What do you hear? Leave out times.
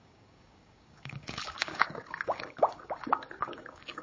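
Clementine syrup poured through a plastic funnel into a glass swing-top bottle in two pours, liquid running and dripping with glass clinks.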